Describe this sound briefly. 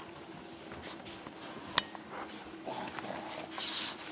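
Two Boston terriers playing over a small chew toy.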